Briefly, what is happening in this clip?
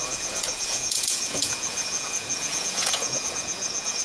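Insects chirring steadily in two high, continuous tones.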